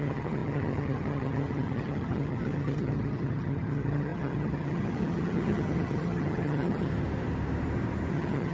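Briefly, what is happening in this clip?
Car driving along a road, a steady low rumble of engine and tyre noise heard from inside the cabin.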